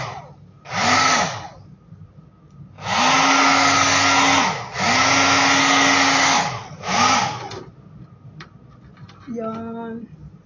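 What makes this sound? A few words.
hair dryer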